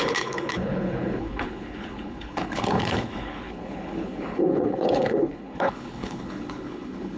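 Short clicks and knocks of kitchen handling: a Philips electric kettle set back on its base and switched on, then a glass instant-coffee jar picked up and its plastic lid opened, the sharpest click about five and a half seconds in.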